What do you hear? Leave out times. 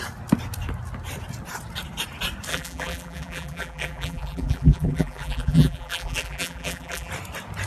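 French bulldog panting hard as it pushes a basketball across brick pavers.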